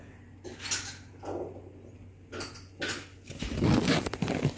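A plastic bag crinkling and squishing as ginger paste is squeezed out of it into a glass jar, in soft scattered rustles, then a louder run of rustling and dull knocks of handling from about three and a half seconds in.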